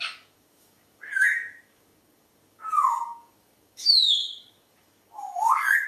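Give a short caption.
Congo African grey parrot whistling a string of short separate calls with brief pauses between them.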